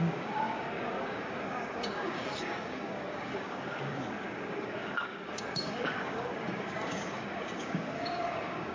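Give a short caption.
A barbell being reloaded: scattered sharp metallic clinks and clacks of Eleiko plates and collars being handled and slid onto the bar.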